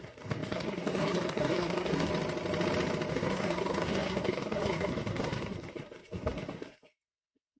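Sewing machine stitching through layers of fabric at a steady running speed, then slowing and stopping near the end.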